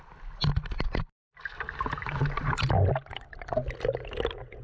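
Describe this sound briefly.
Underwater sound of river stones being shifted by hand: dense clicking, knocking and scraping of rocks, with water gurgling and a low steady hum.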